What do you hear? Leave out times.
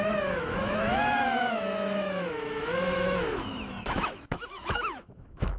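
Onboard audio of a racing quadcopter's XNOVA RS2206 2500kv brushless motors and propellers whining, the pitch rising and falling with the throttle.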